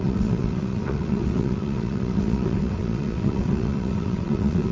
Sound effects > Objects / House appliances
Tumble dryer running
A running tumble dryer- recorded using an ipad air
Kitchen, Machine